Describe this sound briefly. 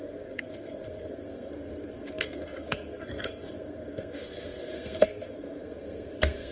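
Unpacking and handling noises: scattered clicks and knocks as a plastic IPL hair-removal device, its foam packing and its charger are picked up and set down on a table.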